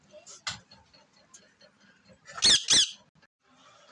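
Rose-ringed parakeet (Indian ringneck) saying its name 'mitthu' in two loud, shrill syllables near the end, after a brief softer chirp under a second in.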